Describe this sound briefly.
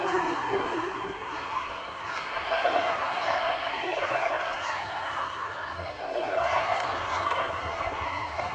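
A handball bouncing on the indoor court floor during play, with indistinct shouting voices of players and spectators throughout.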